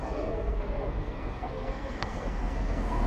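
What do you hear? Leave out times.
Indistinct, distant voices over a steady low rumble of arcade and street background.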